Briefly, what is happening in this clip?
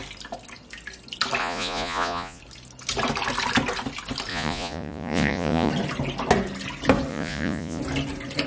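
Kitchen tap running into a metal pot of raw chicken pieces, the water splashing as hands rub and turn the pieces to rinse off the vinegar. The splashing rises and falls as the hands work.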